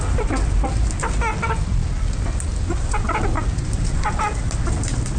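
Chickens clucking in short, scattered calls while feeding, with a few sharp clicks among them.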